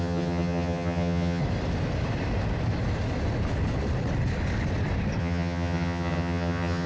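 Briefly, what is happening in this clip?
Double-stack intermodal container well cars of a freight train rolling past close by at speed: a steady, loud rumble of steel wheels on the rails.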